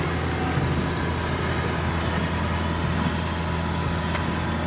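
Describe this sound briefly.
Kubota DC70 rice combine harvester's diesel engine running steadily at working speed as the machine travels on its tracks, with a deep, even hum.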